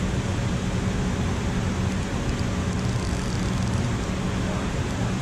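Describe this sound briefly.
Steady rush of water pouring over a low-head dam spillway, an even roar that holds at one level throughout.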